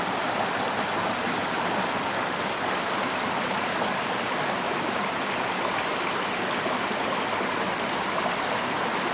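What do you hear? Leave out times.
Water of a canyon stream running, a steady, even sound with no breaks.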